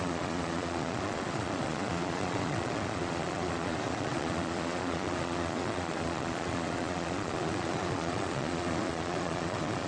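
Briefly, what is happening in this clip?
Fast, muddy water rushing and churning down a concrete irrigation canal and through a sluice gate, a steady, even rush of water noise.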